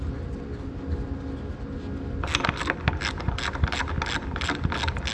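Ratchet wrench clicking at about six clicks a second, starting nearly two and a half seconds in, as bolts are run in to mount the injection pump.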